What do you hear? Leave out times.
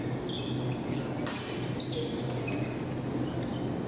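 Badminton rally.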